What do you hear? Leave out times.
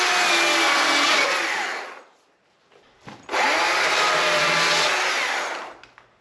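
Stihl battery chainsaw trimming limbs and knots off an eastern red cedar log.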